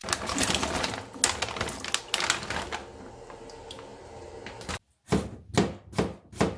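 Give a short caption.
Tap water running hard onto bean sprouts in a metal pot.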